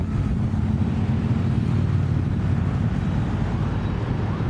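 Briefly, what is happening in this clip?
Convoy of cars and pickup trucks passing close by on a highway.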